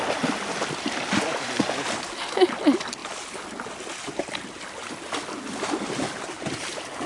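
Hooked king salmon thrashing in shallow river water: a burst of heavy splashing at the start, then repeated splashing and churning at the surface.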